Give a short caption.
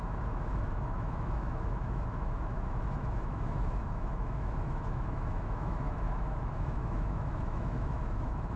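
Car travelling at motorway speed: a steady, unbroken rumble of road and engine noise, with a faint steady whine above it.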